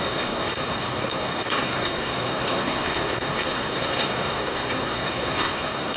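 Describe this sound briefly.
Scattered sharp clicks and light taps over a steady hiss.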